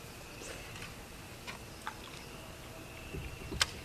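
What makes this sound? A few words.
click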